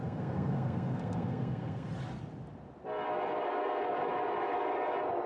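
Freight cars rumbling across a steel girder bridge overhead. Then, about 3 s in, a loud, steady blast from an approaching freight locomotive's air horn, held for nearly three seconds and cut off at the end.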